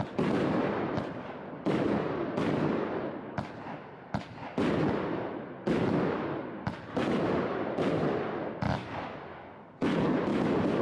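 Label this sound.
fireworks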